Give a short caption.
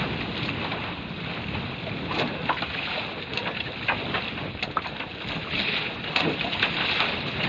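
Water rushing and splashing along the hull of a Prindle 16 catamaran under sail, with sharp irregular slaps of chop and spray against the hull. Wind buffets the microphone throughout.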